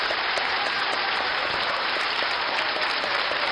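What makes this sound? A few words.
applause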